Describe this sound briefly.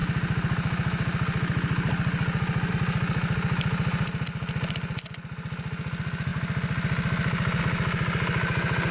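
Kohler K91 single-cylinder engine of a 1957 Wheel Horse RJ-35 garden tractor running steadily while the tractor drives.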